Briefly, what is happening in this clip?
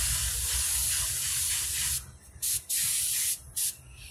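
Gravity-feed spray gun spraying paint: a steady hiss of air and paint that stops briefly many times as the trigger is let off.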